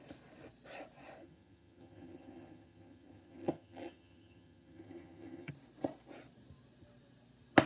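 Chef's knife cutting partly frozen beef into cubes on a cutting board: soft sawing strokes with a scattering of sharp knocks as the blade meets the board, the loudest pair near the end.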